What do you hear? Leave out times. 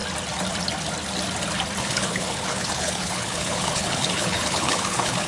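Water trickling and splashing steadily as it spills from bowl to bowl down a copper-bowl cascade fountain and falls into the basin.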